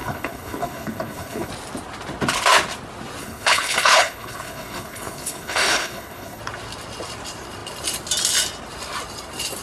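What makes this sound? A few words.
goat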